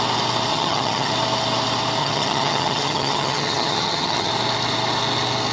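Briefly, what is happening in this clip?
Panasonic countertop blender running steadily as it blends yogurt with chocolate powder and sugar.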